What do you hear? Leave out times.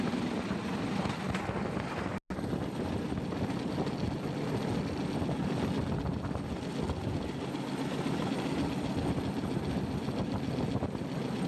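Bamboo train (norry) running along the rails, its small engine going steadily.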